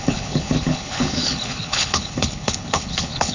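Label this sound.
chopping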